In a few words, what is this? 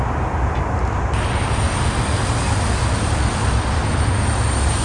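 electric motor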